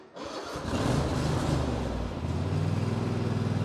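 Kohler 7000 series twin-cylinder lawn tractor engine cranked on choke. It catches within about a second and runs fast, then settles into a steady run about two seconds in. The quick start shows the freshly adjusted choke closing fully.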